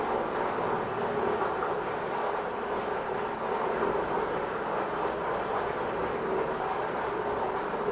Chem. de la Roselière, Aix-les-Bains, France - bruit aquatique
Station de relevage petit bâtiment cylindrique écoré d'une peinture murale, avec des ouies permettant d'entendre ce qui se passe à l'intérieur. Vers le point de départ du sentier lacustre qui mène à la Pointe de l'Ardre.
Auvergne-Rhône-Alpes, France métropolitaine, France, 6 September 2022, 12:25